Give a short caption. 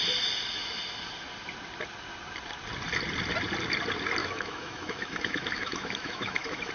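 A scuba diver's regulator breathing, heard underwater. There are about three breath cycles, each a short hiss as air is drawn through the regulator and a longer crackling rush of exhaled bubbles.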